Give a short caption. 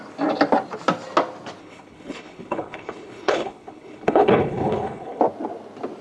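Irregular knocks, clicks and scrapes of a plastic UPS battery backup and its power cords being handled and set into a wall-recessed network enclosure, with short quiet pauses between bursts of handling.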